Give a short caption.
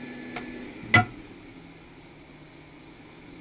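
Steady rush of air from a blower drying alcohol off a laptop logic board, over a constant hum.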